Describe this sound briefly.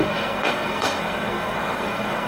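Low steady room noise broken by four short, sharp clicks or taps.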